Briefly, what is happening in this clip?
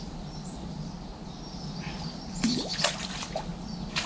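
A hooked tench splashing and thrashing at the surface close to the bank as it is played towards the landing net. It comes in bursts.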